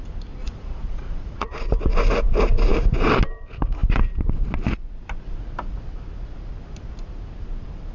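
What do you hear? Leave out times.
Metal carabiners and harness gear being handled close to the microphone: a sharp click.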